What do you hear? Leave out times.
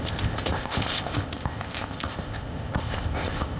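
A basketball bounced on an outdoor hard court, with sharp, irregular bounces throughout.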